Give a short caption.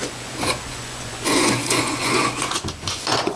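A pen tip scraping and jabbing through packing tape on a small cardboard box, with the cardboard rubbing and the tape tearing in several rough bursts.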